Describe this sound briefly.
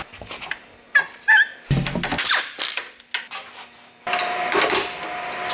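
Metal clanks and short knocks of hand tools and parts during a teardown of a Jeep's front axle and steering knuckle.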